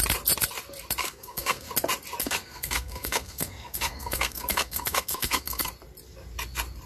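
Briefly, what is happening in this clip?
Peeled raw banana being pushed back and forth across a plastic mandoline slicer's metal blade.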